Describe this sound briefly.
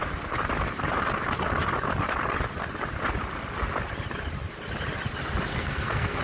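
Motorboat engine throttling up.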